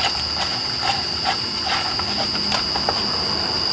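Soft clicks and light scrapes, about two a second, of a hand driver turning bolts into a framing nail gun's cylinder cap, over a steady high-pitched whine.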